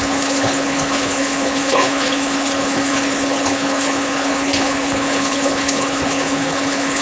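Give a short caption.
Minced garlic sizzling as it sautés in butter in a frying pan, stirred with a utensil that taps sharply against the pan a few times. A steady hum runs underneath.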